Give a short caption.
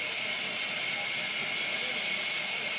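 Large sawmill band saw running steadily with a high whine as timber is fed through its blade.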